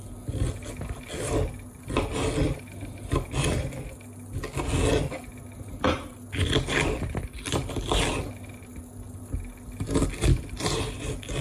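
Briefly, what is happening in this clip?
Kitchen food-preparation noises.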